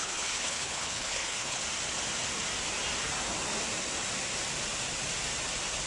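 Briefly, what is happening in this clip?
Waterfall falling in several streams down a rock face into a pool: a steady, even rush of water.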